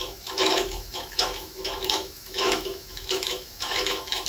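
A T-handle hex key tightening the set screw in a rocker-arm adjusting nut on a Pontiac V8, locking in the valve lash setting: faint, irregular metallic clicks and scrapes, a few each second.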